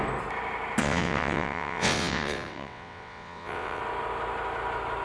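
Large indexable helical end mill (porcupine cutter) full-slotting metal on a horizontal machining centre: a loud, rough cutting noise with sharp bangs about a second and one and a half seconds in, then a steadier, lower hum.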